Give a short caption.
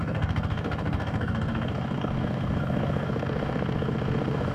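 Single-cylinder diesel engine of a Kubota walking tractor running hard under load as it hauls a cart of rice sacks, its rapid firing steady with small shifts in pitch.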